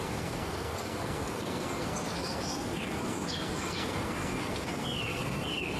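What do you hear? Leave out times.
Birds chirping, with many short, quick calls, over a steady hiss of outdoor background noise.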